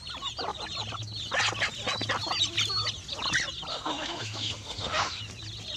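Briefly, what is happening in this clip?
A flock of chickens and half-grown chicks feeding, calling continuously with clucks and high peeps, over many short taps of beaks pecking at food on the ground.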